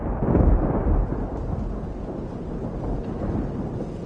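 Thunder rumbling low, loudest in the first second and then slowly dying away.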